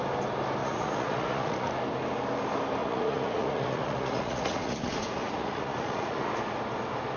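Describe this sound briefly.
Mercedes-Benz Citaro C2 K hybrid city bus running, heard from inside the passenger cabin: a steady mechanical hum with a few constant low tones.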